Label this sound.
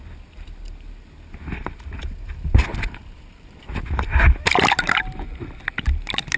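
water splash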